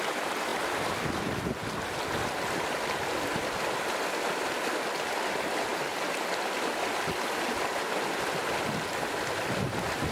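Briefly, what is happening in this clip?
A fast-flowing stream rushing steadily over rocks, with hands splashing in the water at times.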